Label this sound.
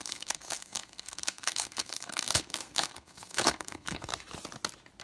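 card pack wrapper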